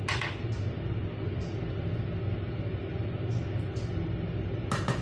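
Steady low hum of kitchen machinery, such as refrigeration or an extractor fan. A couple of sharp clicks about half a second in and a quick run of four or five knocks near the end come from a plastic tub being handled.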